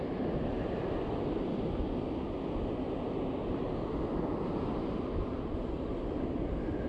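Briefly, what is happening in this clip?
Steady rush of breaking surf mixed with wind noise, even and unbroken throughout.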